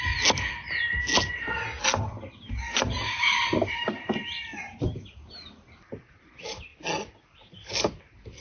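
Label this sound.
knife chopping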